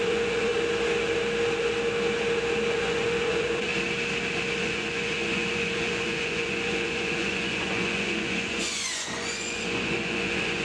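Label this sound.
cut-off saw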